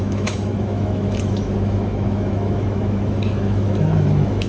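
Steady low electrical hum of a shop interior, with a few faint clicks and a brief extra tone about four seconds in.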